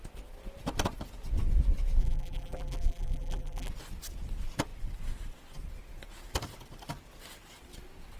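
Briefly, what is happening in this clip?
Rag rubbing over the steel chassis rail as a gloved hand wipes the bare metal clean with mineral turps, with a handful of scattered light clicks and knocks from the hand and cloth working against the metal.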